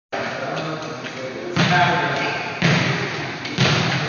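A ball bouncing on a hardwood gym floor three times, about a second apart, each bounce echoing briefly in the large hall, with voices murmuring.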